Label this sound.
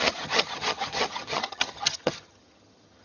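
hand saw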